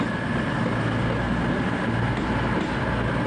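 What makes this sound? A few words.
train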